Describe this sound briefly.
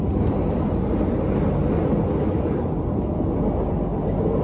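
KTM Class 83 Hyundai Precision electric multiple unit running along the line: a steady rumble of motors and wheels on the rails.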